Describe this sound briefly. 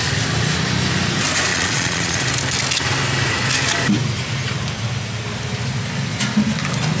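Road traffic: a steady hum of passing motorbikes and cars.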